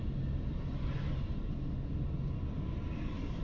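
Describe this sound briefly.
Steady engine and road rumble heard inside the cabin of a small manual Toyota Agya driving in town traffic. Other traffic swells past a few times.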